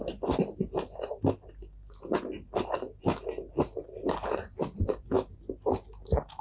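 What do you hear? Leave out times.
Close-miked chewing of mouthfuls of fried rice and raw salad: wet mouth sounds with rapid crisp crunching clicks.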